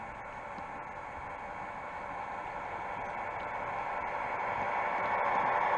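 Model diesel locomotive in the red livery of a Danish DSB MY-class NOHAB, running along the track toward the microphone with container wagons in tow: a steady hissing running noise that grows louder as it comes near.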